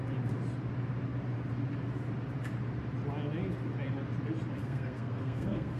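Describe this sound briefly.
Small crackles and clicks of a yellow onion's dry skin being peeled off by hand with a paring knife, over a constant low hum and low voices.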